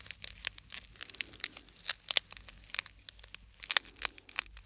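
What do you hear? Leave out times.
Small pieces of broken glass in clear plastic, crackling and clicking irregularly as they are flexed and rubbed between fingers close to the microphones.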